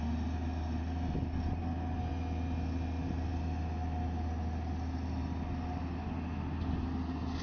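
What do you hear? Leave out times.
Heavy diesel engines running steadily, from a JCB tracked excavator working beside a tipper truck: a constant low drone.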